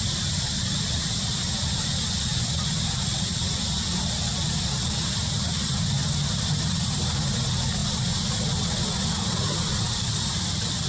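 Steady outdoor background noise: a low rumble under a high, even hiss with a faint steady whine, and no distinct calls or events.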